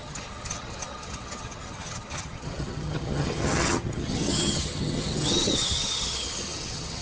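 Air hissing and whistling through the valve of an inflatable car sleeping mat as it is pressed down, after a few soft handling clicks and rustles. The hiss builds about halfway through, carries a thin wavering whistle, and fades near the end.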